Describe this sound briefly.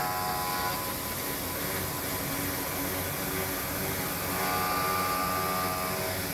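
CNC stone work centre's spindle milling a block of marble under water coolant: a steady machine noise with a motor whine. A higher whine comes and goes several times as the cutter works.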